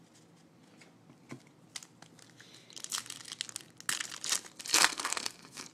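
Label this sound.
foil wrapper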